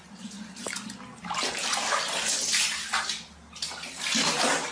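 Water splashing in a plastic tub as a kitten thrashes and climbs out, in several uneven bursts.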